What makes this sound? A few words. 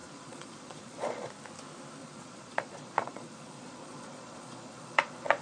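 toy handling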